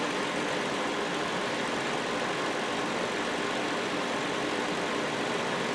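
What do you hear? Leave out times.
2007 Hyundai Sonata's 3.3-litre V6 idling steadily from cold, heard under the open hood.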